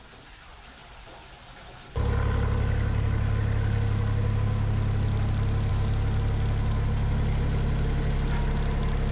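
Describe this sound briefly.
Steady low rumble of a narrowboat's diesel engine running.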